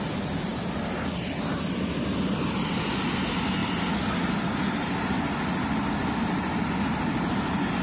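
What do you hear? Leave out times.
Eurocopter EC130 helicopter running on the ground with its turboshaft engine on and main rotor turning, a loud steady rotor and engine noise under a constant high turbine whine.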